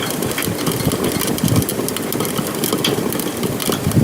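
Firewood crackling faintly in the firebox of a small steel camping wood stove, a scatter of sharp irregular pops and ticks. A low rumble of wind on the microphone comes in near the end.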